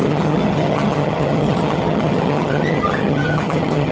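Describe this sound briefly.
Chicago 'L' rapid-transit train car running, heard from inside the car: a steady rumble of wheels on rail with a few clicks over the rail joints.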